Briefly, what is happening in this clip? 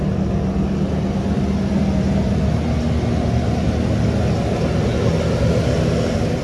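Mercedes-Benz W140 S600's M120 V12 engine running at idle just after starting, a steady low drone.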